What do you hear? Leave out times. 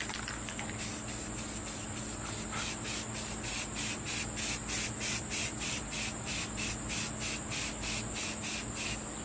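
Insects chirping in a fast, even pulse over a steady high whine.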